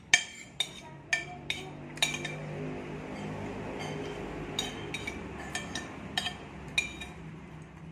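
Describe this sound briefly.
Metal spoon clinking and scraping against a ceramic plate while someone eats, dozens of sharp, irregular clinks with a short ring.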